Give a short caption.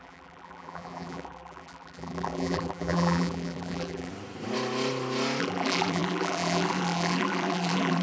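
Rally cars at full throttle on snow-covered forest stages, one after another.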